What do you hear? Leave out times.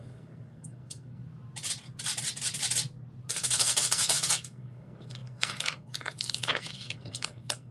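Foam sponge dabbing paint onto small wooden sign boards.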